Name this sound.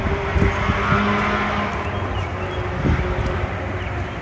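traffic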